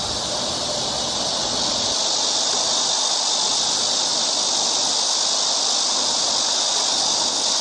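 Cicada singing: a steady, high-pitched buzzing drone that grows a little louder about two seconds in.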